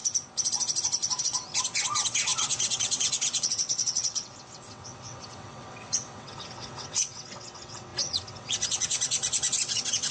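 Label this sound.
sunbird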